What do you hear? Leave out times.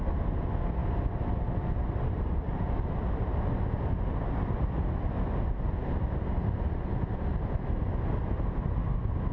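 Honda CBR600RR sport bike's inline-four engine running at a steady cruise, mixed with heavy wind and road rush on the bike-mounted camera's microphone. There are no big revs or gear-change surges.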